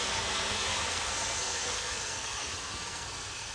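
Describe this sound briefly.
DF7G-C diesel locomotive's engine and cooling fans running loud at close range while the trains pass each other, over a steady rail rumble.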